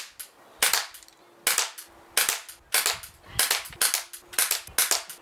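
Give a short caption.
Glock 17 CO2 .177 pellet pistol firing a long string of about twenty sharp, snappy shots.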